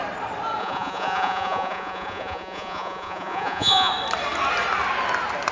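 Several voices shouting and calling in a large echoing hall, and about three and a half seconds in, a short, sharp blast of a referee's whistle that stops the wrestling.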